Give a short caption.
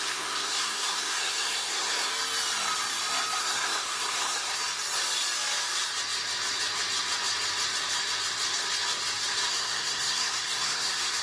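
Combination woodworking machine's circular saw running and cutting through a weathered plank fed by hand, a steady loud noise whose pitch wavers slightly as the load changes.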